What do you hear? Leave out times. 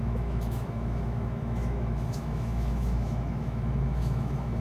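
Steady low hum of room background noise, with a few faint light ticks.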